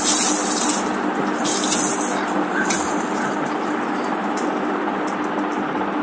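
Fish pieces sizzling steadily as they shallow-fry in hot oil in a kadai, with a few sharper spits in the first two seconds.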